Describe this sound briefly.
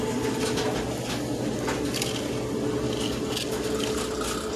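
Steady mechanical hum with one held tone over a low drone, and scattered light clicks and scrapes as a cardboard template is handled against a plastic headlight bucket.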